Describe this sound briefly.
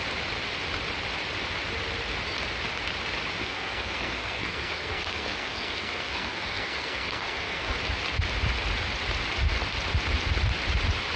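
Steady rain falling, an even hiss.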